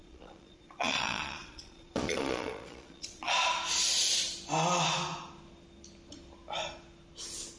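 A man breathing hard through his mouth, with about five loud, gasping breaths and sighs separated by short pauses, a reaction to the burning heat of extra-spicy Korean noodles.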